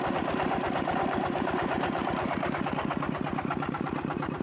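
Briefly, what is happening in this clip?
Dongfeng S195N single-cylinder diesel engine running steadily at working speed, a rapid even chugging, while it drives a generator that is putting out voltage.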